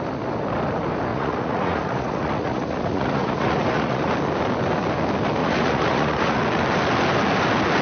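Rushing wind noise on the microphone of a vehicle moving along a road, with road noise under it, growing slightly louder toward the end.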